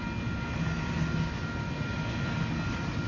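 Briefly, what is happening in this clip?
Double-stack intermodal freight train rolling past, a steady low rumble of wheels on rail, with faint steady high-pitched tones above it.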